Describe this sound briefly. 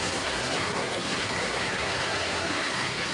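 Several school bus engines running and revving.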